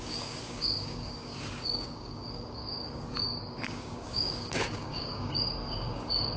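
High-pitched, insect-like chirping repeated about twice a second. Two sharp clicks come about three and a half and four and a half seconds in.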